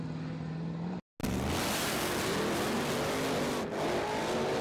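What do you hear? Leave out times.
Drag-racing car engines running at full throttle, their pitch climbing and dropping back again and again through the runs.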